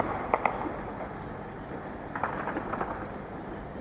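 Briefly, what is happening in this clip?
Gunfire in an urban firefight.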